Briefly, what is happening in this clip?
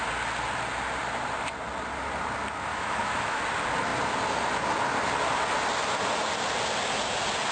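Road traffic passing, including an ambulance running on blue lights.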